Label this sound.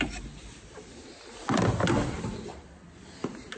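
knocks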